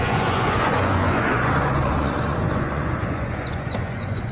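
A car passes, its engine and tyre noise swelling to a peak about a second in and then fading. In the second half a bird chirps in a quick run of short, falling notes.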